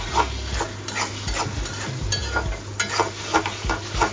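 Metal spatula scraping and tapping against the side and bottom of a metal pot as it stirs a thick dried-fish masala, in repeated irregular strokes a few times a second. A soft sizzle from the cooking masala runs underneath.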